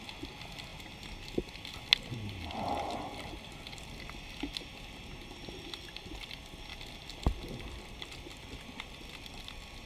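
Underwater ambience picked up by a diver's camera: a constant crackle of tiny clicks, with a burble of scuba regulator exhaust bubbles about two and a half seconds in. There is a sharp click a little over one and a half seconds in and a dull thump past the halfway point.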